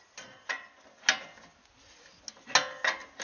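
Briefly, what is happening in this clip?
Ratchet wrench and socket working a nut on a bolt in a steel bridge beam: a series of irregularly spaced sharp metallic clinks and clanks that ring briefly.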